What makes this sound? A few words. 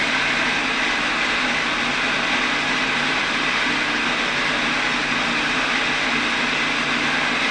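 machinery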